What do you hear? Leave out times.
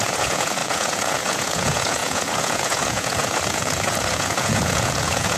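Heavy rain falling on open water: a steady hiss of countless drops striking the surface.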